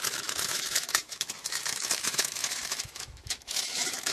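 Clear plastic cover film on a diamond painting canvas crinkling as it is lifted and handled, with irregular small crackles.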